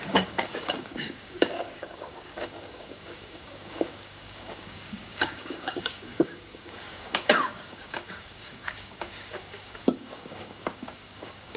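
Scattered, irregular light clinks and knocks of tableware, with faint voices in the room.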